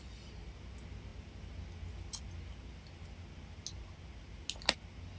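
A few light clicks of small plastic figure pieces being handled, the sharpest about four and a half seconds in, over a faint low hum.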